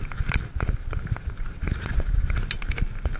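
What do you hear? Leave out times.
Giant mountain bike rolling down a loose gravel trail: tyres crunching over stones, with a constant run of sharp clicks and rattles from the bike and the gravel over a low rumble.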